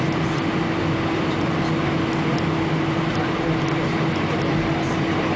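Airbus A319 jet engines running at low power while the airliner taxis after landing, heard inside the cabin as a steady, loud drone with a constant tone running through it.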